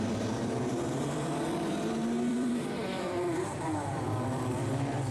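Bilcross race car engines running hard as several cars race together through a corner, their pitch rising and falling with the throttle.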